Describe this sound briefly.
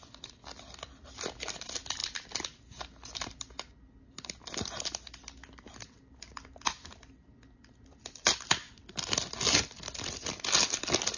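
Foil wrapper of a trading card pack being torn open by hand, crinkling and crackling in irregular bursts.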